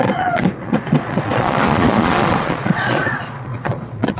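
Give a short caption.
Irregular clicks and knocks of a screwdriver and metal parts as the gear shift lever assembly of a Suzuki Carry is worked loose and removed, over a steady low hum.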